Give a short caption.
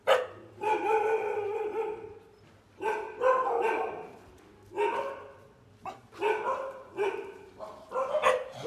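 Dogs barking.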